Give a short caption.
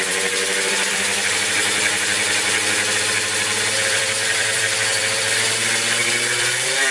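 Suzuki Satria two-stroke single-cylinder motorcycle engine running while its carburettor is being set.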